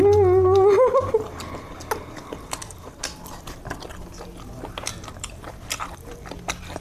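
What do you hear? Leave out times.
A person biting and chewing pork sausage close to the microphone, with many small irregular wet clicks and smacks.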